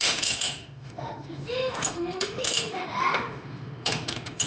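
Sharp steel clanks and clicks of a chuck key being turned in a lathe chuck as a casting is clamped on a fixture, a cluster of knocks at the start and again near the end. A child's voice is heard in the background in between.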